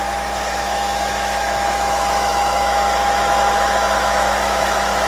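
Conair handheld hair dryer running steadily on its low fan setting, an even rush of air with a thin steady whine.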